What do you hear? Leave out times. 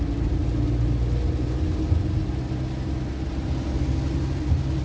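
Car driving on a wet road, heard from inside the cabin: a steady low rumble of engine and tyres, with a few brief knocks.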